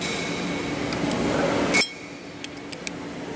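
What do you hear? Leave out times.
Scattered light metallic clinks and taps of a small steel tool against a steel hydraulic chuck, over a steady low hum.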